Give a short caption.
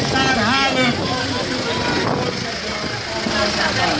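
Tractor engine running steadily at low revs as it pulls a parade float, with people's voices talking over it.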